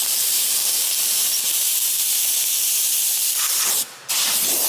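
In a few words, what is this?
air blow gun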